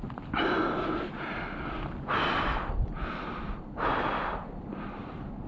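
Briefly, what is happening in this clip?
A climber's heavy breathing close to the microphone.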